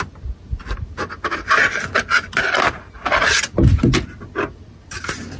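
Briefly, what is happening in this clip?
Paper instruction sheets being handled, unfolded and flipped: irregular rustling and crinkling of paper in bursts, with a few dull knocks.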